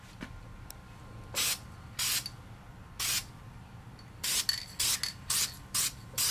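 Aerosol can of high-temp primer spraying in short bursts, about eight quick hisses that come faster in the second half, laying down the first primer coat on a brake caliper.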